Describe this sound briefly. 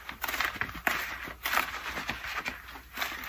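Dry, paste-coated sponge squeezed and folded in rubber-gloved hands, giving a quiet run of irregular crisp crunches and crackles as the dried paste breaks up.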